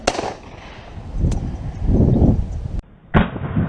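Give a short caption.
Three shotgun shots from a side-by-side double-barrelled shotgun, each sharp with a short echoing tail.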